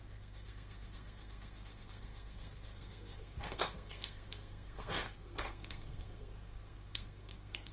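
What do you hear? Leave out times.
Sprue cutters snipping small plastic model parts off a kit sprue, with gloved fingers handling the parts: scattered faint sharp clicks and snips with a little rubbing, over a low steady hum.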